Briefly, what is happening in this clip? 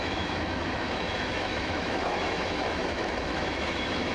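Covered hopper cars of a freight train rolling past close by: a steady, even noise of steel wheels on rail, with a strong low rumble.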